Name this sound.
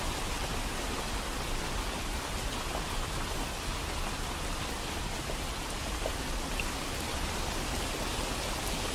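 rain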